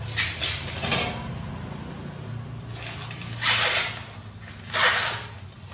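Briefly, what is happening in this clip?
Husks being torn by hand off ears of fresh corn.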